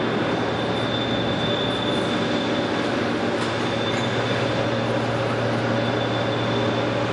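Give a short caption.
Hydraulic press brake's pump and motor running steadily at idle, a constant machine hum.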